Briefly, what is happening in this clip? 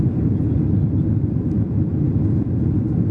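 Airliner cabin noise: a steady low rumble of the engines and the air rushing past the fuselage, heard from inside as the plane climbs away after takeoff.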